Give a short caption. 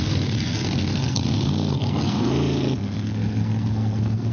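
Supercharged V8 of a Top Fuel hydro drag boat running with an uneven, rumbling beat.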